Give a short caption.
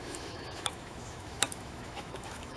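Scattered light metallic clicks and rattles of a chainsaw chain and bar being handled by hand, over a faint steady background hum.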